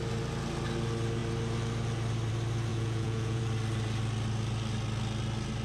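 Gravely 52-inch residential zero-turn mower running at full throttle with its blades engaged, cutting through tall wet grass. The engine holds a steady pitch under the load.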